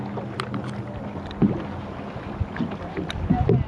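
Lake water slapping against a small boat, with scattered knocks against the hull. A low hum fades out in the first second and a half.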